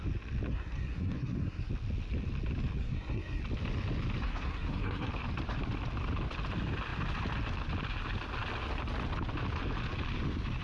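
Wind buffeting the camera microphone over a steady low rumble and the rattle of a Santa Cruz Hightower mountain bike rolling down a trail, with a hiss that grows stronger about three and a half seconds in.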